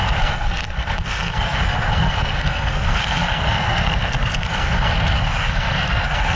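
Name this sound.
motorboat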